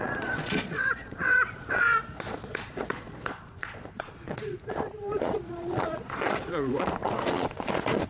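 Footsteps crunching through snow as irregular sharp crunches, with people's voices calling out.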